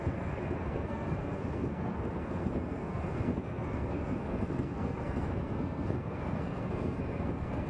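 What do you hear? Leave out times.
Running noise of a Meitetsu 2200 series electric train, recorded aboard the motor car Mo 2310 while travelling at a steady pace: an even rumble from the wheels and rails with a faint high whine over it.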